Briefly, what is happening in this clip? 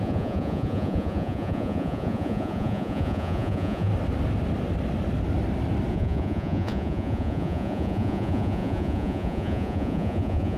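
Ocean surf breaking and washing up a beach, steady throughout, with wind rumbling on the microphone.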